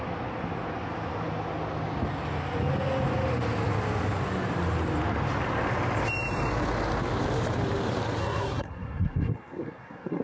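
2018 Spartan Metro Star fire engine's diesel running loud as the truck drives past at close range, with a loud hiss in its last few seconds. It cuts off abruptly near the end to a quieter background with wind buffeting the microphone.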